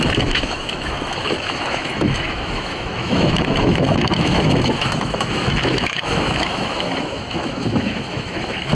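A canoe being dragged by hand over grass, rocks and brush: the hull scrapes and knocks unevenly, with frequent sharp knocks and branches brushing past.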